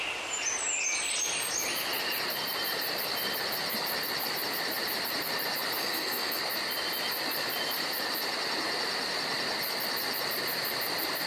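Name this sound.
crickets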